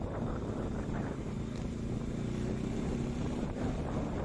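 Motorcycle engine running steadily on the move, with wind rushing over the microphone.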